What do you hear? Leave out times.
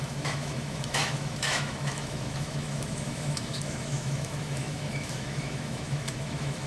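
Dumplings shallow-frying in hot oil in a steel pan, sizzling steadily.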